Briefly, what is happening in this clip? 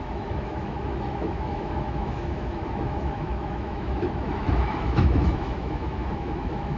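Interior running sound of a JR East E233 series 0 electric commuter train at speed.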